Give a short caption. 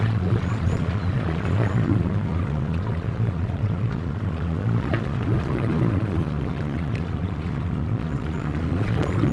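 Steady low drone of the helicopter destroyer Kaga's gas-turbine propulsion as the ship passes offshore, with water lapping irregularly and a few faint high bird chirps.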